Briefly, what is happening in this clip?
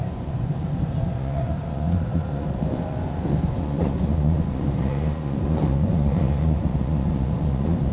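Electric commuter train running, heard from inside the front of the train: a steady low rumble of wheels on track, a thin motor whine that rises slowly in pitch, and a few scattered clicks.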